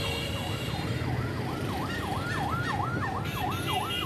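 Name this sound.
ambulance siren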